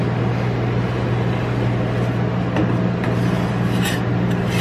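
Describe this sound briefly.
Metal spatula scraping across a steel ice-cream cold plate as frozen orange ice cream is pushed up into rolls.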